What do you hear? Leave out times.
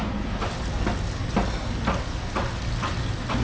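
Steady low hum and hiss of shop background noise, with scattered light clicks and taps.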